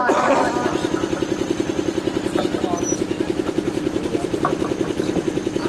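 An engine running steadily with a rapid, even pulse of about eight beats a second.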